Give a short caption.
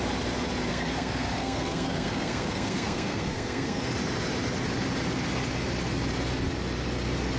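Aircraft ground power unit running steadily: a constant low hum with a few steady higher tones over it.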